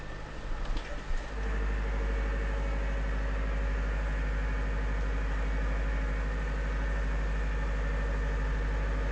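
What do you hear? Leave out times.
Boat's generator running steadily with the watermaker working off it, a constant engine hum heard close by below deck.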